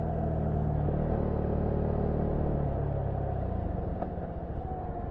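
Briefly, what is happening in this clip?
Zontes U1 125 engine through its stock exhaust, heard from on board while riding.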